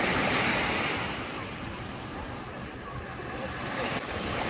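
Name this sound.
surf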